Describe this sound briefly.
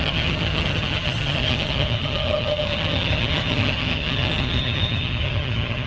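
Autorack freight cars rolling past close by, the wheels rumbling on the rails under a steady high-pitched squeal, which the railfan puts down to a bad bearing on one of the cars.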